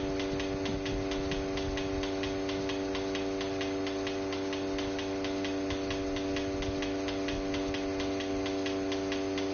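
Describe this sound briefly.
Portable milking machine running steadily while its teat cups milk a cow: a constant, even hum from the vacuum pump with a fine, regular ticking over it.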